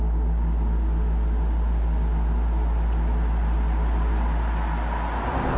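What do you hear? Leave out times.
Mercedes-AMG EQE 53 4MATIC+ electric car driving at a steady speed, its electric sport sound a steady low hum of several held tones.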